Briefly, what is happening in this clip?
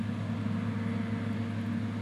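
New Holland CR8090 twin-rotor combine harvester running under load while cutting wheat: a steady, low mechanical drone of the diesel engine and threshing machinery.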